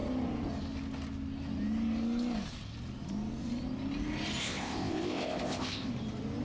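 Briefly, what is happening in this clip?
Formula Offroad buggy's engine revving hard in repeated surges.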